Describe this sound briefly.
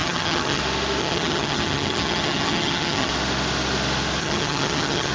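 Yanmar four-wheel tractor's diesel engine running steadily while it pulls a rotary tiller through a wet rice paddy.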